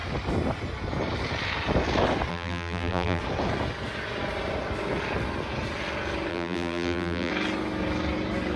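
Competition truck's engine working hard at high revs as it climbs a muddy trial hill. It is uneven at first, then holds a steady pitch for the last few seconds.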